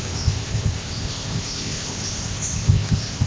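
Outdoor ambience: a steady low rumble of wind on the microphone, with a series of high, short chirps repeating about twice a second.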